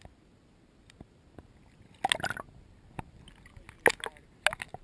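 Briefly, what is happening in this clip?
Water sloshing and gurgling heard through an underwater camera's housing.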